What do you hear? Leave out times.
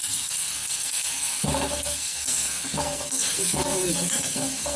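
Potato and tomato pieces sizzling in a kadhai as a perforated steel slotted spoon stirs them, with repeated sharp scrapes and knocks of the spoon against the pan.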